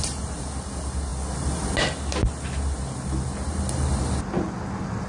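Cumin seeds and whole spices frying in hot oil in a pressure cooker: a light steady sizzle with a few sharp clicks, the loudest two a little after one and a half seconds in.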